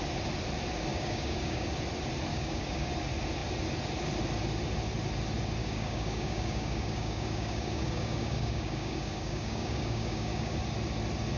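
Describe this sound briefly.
The engine and propeller of a PS-28 Cruiser light aircraft (Rotax 912) running steadily on the approach to land, heard inside the cockpit.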